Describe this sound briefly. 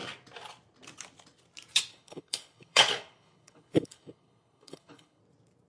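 Jewelry-making tools and small metal parts handled on a wooden work desk.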